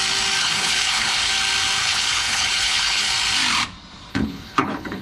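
Cordless power tool running in a bottom alternator mounting bolt: a steady whine that stops abruptly about four seconds in. Two light clicks follow.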